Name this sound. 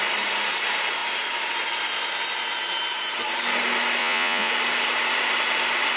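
table saw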